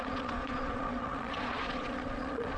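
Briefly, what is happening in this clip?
On-demand rain barrel pump running with a steady electric hum, with a few light clicks from the hose being handled.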